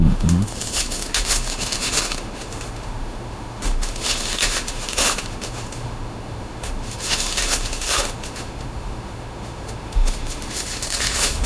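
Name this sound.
card pack wrapper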